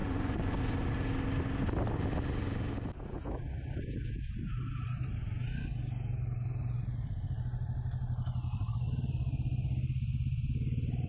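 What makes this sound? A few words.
motorcycle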